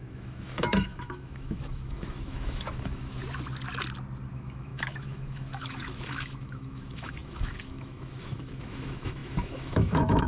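Knocks, clicks and rustling as a freshly caught bass and fishing gear are handled aboard a plastic fishing kayak, with a loud cluster of knocks near the end, over a steady low hum.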